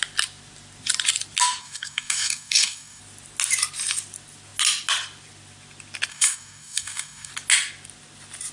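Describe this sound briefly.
Scissors snipping through the thin aluminium of a beer can to strip it from a cured concrete casting.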